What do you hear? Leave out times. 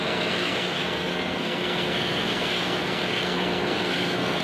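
Claas Dominator 108 combine harvester with a six-row maize header running steadily, its engine and machinery giving a constant low hum.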